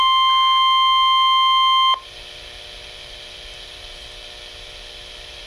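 NOAA weather radio receiver sounding the steady 1050 Hz warning alarm tone through its small speaker, the signal that a tornado warning broadcast follows. The tone cuts off suddenly about two seconds in, leaving faint hiss from the radio.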